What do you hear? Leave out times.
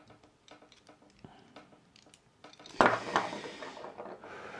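Pieces of a Hanayama Cast Marble metal puzzle clicking and clinking lightly against each other as they are twisted.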